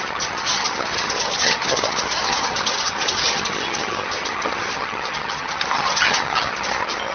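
Two dogs playing rough, with a few short whines among many light clicks and scuffs of paws on concrete.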